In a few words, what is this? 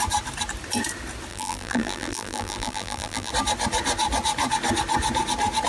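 sandpaper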